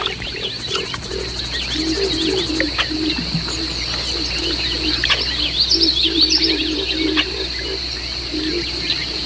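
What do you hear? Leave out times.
Swamp wildlife chorus: a steady high-pitched insect drone under repeated clusters of low pulsed animal calls and scattered high chirps.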